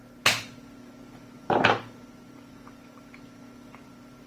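Hands handling test gear on a silicone work mat: one sharp tap about half a second in, then a short clatter, then a few faint ticks, over a faint steady hum.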